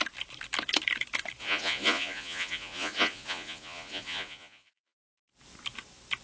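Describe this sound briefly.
Typing on a mechanical keyboard with Outemu Silent Yellow Jade silent tactile switches, ABS Cherry-profile keycaps, an FR4 plate and an aluminum case.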